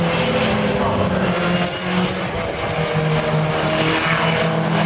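Racing car engines running on the circuit: several loud engine notes overlapping and holding a fairly steady pitch.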